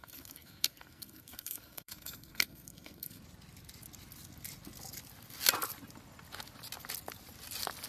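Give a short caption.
Cauliflower being cut on a boti blade: irregular crisp snaps and tearing as florets are split off the head, with softer crackling of leaves between.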